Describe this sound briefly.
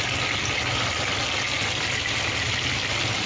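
Whole sardines frying in hot oil in a pan.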